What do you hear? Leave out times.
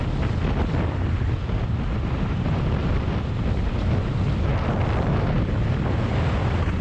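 Wind buffeting the microphone of a camera on a road bike descending at speed: a loud, steady, low rushing rumble.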